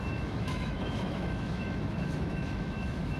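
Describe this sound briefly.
Freight train's centerbeam flatcars rolling slowly past close by: a steady rumble of steel wheels on rail, with thin, high, steady wheel squeals over it that come and go.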